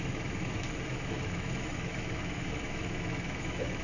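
Steady low rumble with a light hiss, the continuous background of a home kitchen with a wok of oil heating on the stove.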